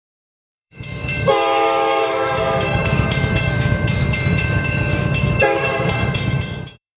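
A railroad crossing bell ringing steadily over the low rumble of a train, while a multi-note diesel locomotive horn blows about one and a half seconds in and again near the end. It all starts suddenly after a second of silence and cuts off abruptly before the end.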